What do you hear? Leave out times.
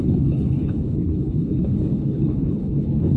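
Steady low rumble of a car driving along a road, its engine and tyre noise heard from inside the moving car.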